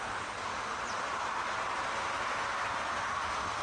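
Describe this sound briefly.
Farm tractor diesel engines working under load as a tipping trailer unloads chopped maize onto a silage pile, with a steady low drone.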